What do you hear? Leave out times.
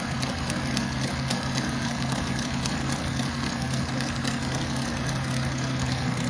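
Sunbeam 1000hp's rebuilt rear Sunbeam Matabele V12 aero engine running steadily at idle.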